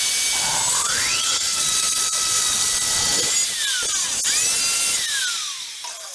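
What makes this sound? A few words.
angle grinder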